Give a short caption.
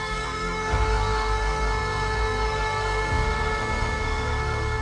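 Two emergency sirens sounding together.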